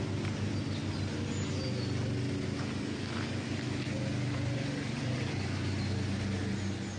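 A steady low motor drone with an even hum, fading near the end, with a few faint bird chirps above it.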